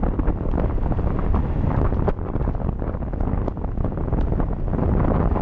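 Wind buffeting the microphone of a moving camera: a loud, continuous rumble with many small clicks and knocks through it.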